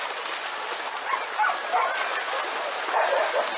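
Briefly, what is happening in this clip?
Dogs, many of them huskies, barking several times in short yelps.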